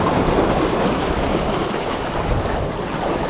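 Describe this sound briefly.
Sea waves washing against shoreline rocks, with wind buffeting the microphone.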